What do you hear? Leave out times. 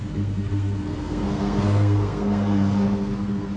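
Walk-behind gas lawn mower running steadily while cutting wet grass.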